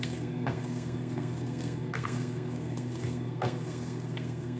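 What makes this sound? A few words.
dough kneading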